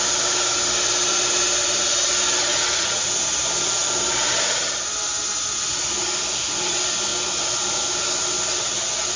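Belt grinder running with a Damascus steel Bowie blade pressed against the belt: a steady grinding hiss over the machine's hum, dropping a little in level about four and a half seconds in.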